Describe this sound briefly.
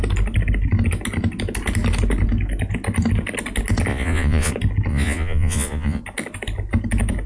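Typing sound test on a stock Skyloong GK87 Pro mechanical keyboard with Skyloong Glacier Silent linear switches on a polycarbonate plate.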